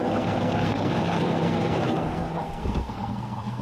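Boat motor running as the boat moves across the water, with water rushing along the hull and wind. The motor's note drops and the sound eases about three seconds in as the boat slows.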